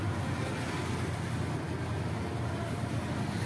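Auto-rickshaw under way, heard from its passenger seat: a steady mix of engine and road noise, heaviest in the low range, with no letup.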